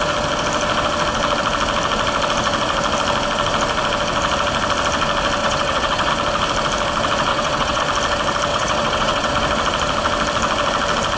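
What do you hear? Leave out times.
9.5mm film projector running.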